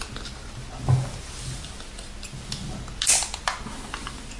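Plastic waterproof housing of a Sencor 3CAM 4K04WR action camera being handled and unlatched, with small plastic clicks: a sharp click a little past three seconds in and a softer one just after.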